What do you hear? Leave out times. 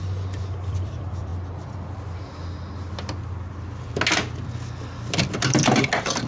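Handling noise as a plastic power steering reservoir is worked off its rubber hoses and rags are pushed around it: small clicks and scrapes.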